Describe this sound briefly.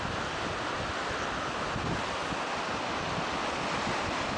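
Ocean surf washing steadily onto the beach and rocks below, with wind gusting on the microphone in low, irregular buffets.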